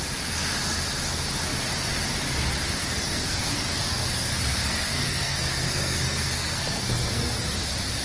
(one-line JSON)
{"title": "Minnie Ha Ha Park, Sunset Hills, Missouri, USA - Minnie Ha Ha", "date": "2020-09-05 14:24:00", "description": "Ambient sounds from field below Missouri Route 30 Highway Bridge crossing Meramec River", "latitude": "38.52", "longitude": "-90.43", "altitude": "120", "timezone": "America/Chicago"}